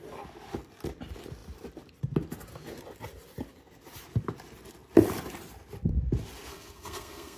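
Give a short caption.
Cardboard shipping box being opened.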